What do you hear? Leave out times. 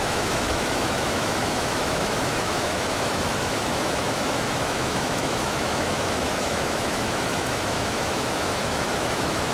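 Steady rain falling on a wet tiled balcony floor and concrete balustrade, an even hiss with faint scattered drip ticks.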